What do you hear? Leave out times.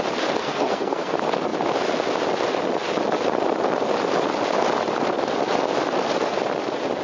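Steady rush of wind over the microphone of a camcorder mounted on the roof of a moving car, an even noise with no distinct engine tone.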